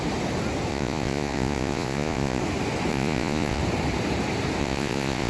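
Ocean surf breaking on a sandy beach: a steady, unbroken rush of noise heavy in the low end.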